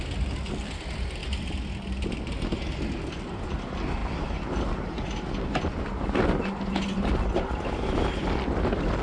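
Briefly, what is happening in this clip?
Steady low rumble and hum of the ferry M/V Walla Walla under way, heard on its open upper deck with wind noise.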